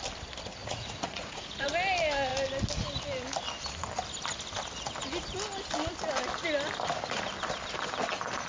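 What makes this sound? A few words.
horse hooves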